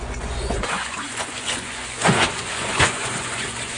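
A steady low hum for about the first second, which then cuts off. Splashing and trickling water follows on a fishing boat's deck, with a few sharp knocks.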